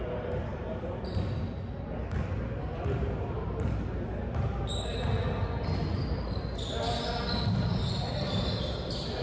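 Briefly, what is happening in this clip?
A basketball being dribbled on a hardwood gym court during a game, with indistinct shouts and chatter from players and spectators echoing around the large gymnasium.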